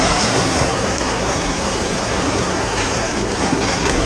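Ocean surf washing and breaking over the rocks at the water's edge, a steady rush of waves, with some wind on the microphone.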